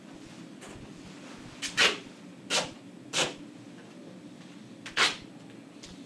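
Duct tape ripped off the roll in a handful of short strips, the loudest a little over one and a half seconds in and again about five seconds in, for taping the outer glove cuffs over the coverall sleeves.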